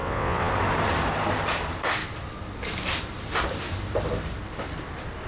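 Rustling of fibrous insulation wool being pulled apart and pressed into the gap around a roof window frame by gloved hands, with a few sharp clicks and knocks, the loudest about one and a half seconds in.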